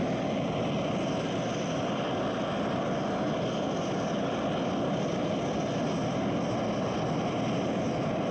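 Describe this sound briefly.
Bombardier Challenger 604 business jet's turbines running steadily on the ground: a loud, constant turbine noise with a faint high whine above it.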